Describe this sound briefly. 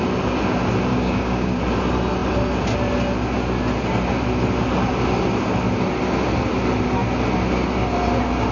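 Cabin noise inside a Boeing 757 climbing after takeoff: the steady sound of its twin jet engines and the rushing air, with a low steady hum underneath.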